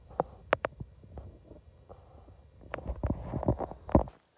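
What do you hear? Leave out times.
Cat purring close to the microphone: a low throbbing rumble.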